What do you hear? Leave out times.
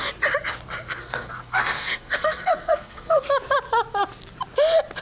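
Girls laughing and giggling hard in short repeated bursts, with breathy gasps between.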